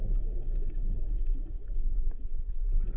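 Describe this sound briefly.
Deep rumble of a magnitude 7.2 undersea earthquake, heard underwater, with scattered sharp clicks.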